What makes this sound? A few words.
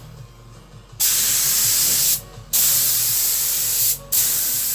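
spray gun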